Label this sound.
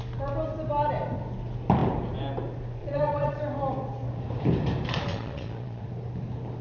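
boot stamps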